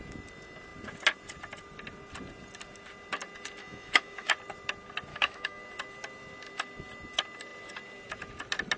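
Wooden boards knocking and clacking as planks are handled and set against one another: irregular sharp wooden knocks, a few louder ones among them, over a faint steady hum.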